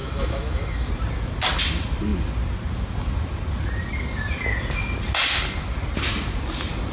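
Air rifle shots: a sharp crack about one and a half seconds in and a louder one about five seconds in, each followed shortly by a fainter sharp sound.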